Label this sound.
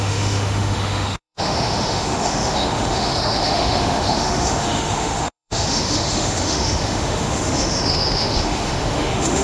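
songbird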